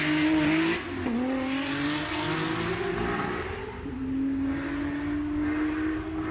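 Audi S3's turbocharged VR6 (R30) engine at full throttle, accelerating away down a drag strip. The pitch climbs through each gear and drops at the upshifts, about a second in and again about four seconds in, growing fainter as the car draws away.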